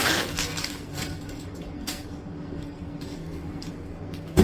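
Cloth rustling as a folded dress is picked up and handled, loudest in the first half second, with a short thump near the end and a faint steady hum underneath.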